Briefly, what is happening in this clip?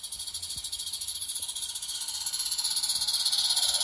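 A small live-steam garden-railway locomotive chuffing quickly with fast, even, hissy exhaust beats as it hauls its coaches past.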